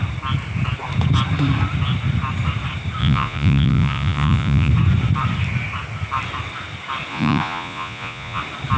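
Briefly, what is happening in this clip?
Night-time chorus of frogs croaking in short scattered calls over a steady high insect trill, with irregular low rumbling and thumps from the handheld camera as it moves through the undergrowth.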